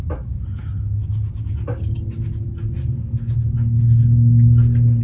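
Light clicks and scratchy rubbing from hands turning and handling a 2.2x telephoto converter lens. A steady low hum runs underneath and swells about midway.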